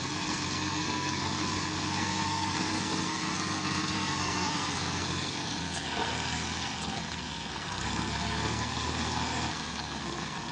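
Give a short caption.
Diesel farm tractor engine working under heavy load, pulling a trolley piled with soil.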